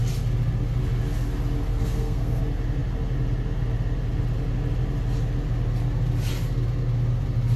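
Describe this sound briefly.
A steady low mechanical hum with a few faint irregular clicks.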